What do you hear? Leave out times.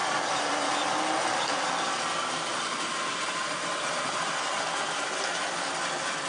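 Tri-ang model train running along the layout track.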